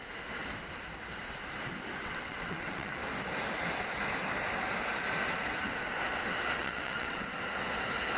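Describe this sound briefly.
R160A subway train running past on the track.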